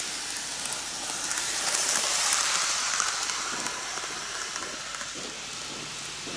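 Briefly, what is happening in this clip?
N-gauge model trains, Shizuoka Railway A3000 and 1000 series models, running on curved superelevated track.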